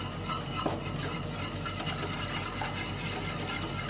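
A whisk stirring a cocoa milk mixture in a stainless steel pot, with quick, steady strokes against the metal.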